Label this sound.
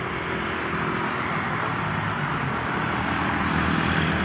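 road traffic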